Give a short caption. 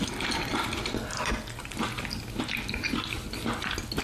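Metal spoon clinking and scraping in a ceramic bowl of thick pea stew, with close-up chewing and mouth sounds between spoonfuls; many short sharp clicks spread irregularly through it.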